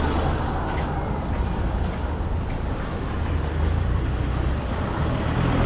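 Busy street ambience under a steady low rumble of wind buffeting the microphone.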